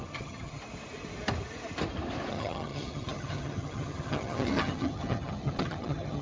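Mack LEU rear-loader garbage truck's diesel engine running, with a handful of sharp metallic clanks and bangs from the loading end. The engine grows louder in the second half.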